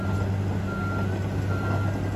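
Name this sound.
bulldozer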